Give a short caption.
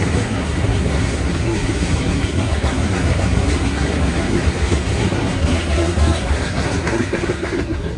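Loaded coal hopper cars of a freight train rolling past, steel wheels clattering on the rails over a steady low rumble.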